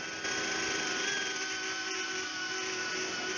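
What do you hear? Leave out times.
Small 135 mm FPV quadcopter's motors and propellers whining in flight, heard up close from the onboard camera.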